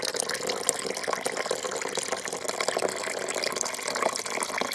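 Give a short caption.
A thin stream of coffee pouring steadily into a porcelain cup, splashing into the coffee already in it.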